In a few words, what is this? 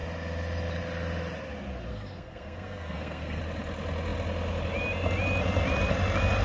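level crossing alarm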